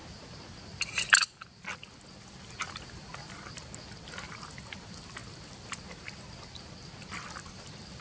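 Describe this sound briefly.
Wet squelching of hands mixing raw eel pieces in marinade, in short bursts against a steady background of insects.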